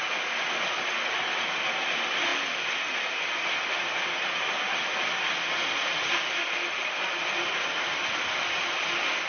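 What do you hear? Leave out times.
Horizontal band sawmill ripping lengthwise through a log: the electric-motor-driven band blade runs steadily through the wood with a dense, even, loud cutting noise, along with the rattle of the saw head's machinery.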